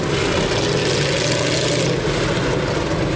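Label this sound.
snowmobile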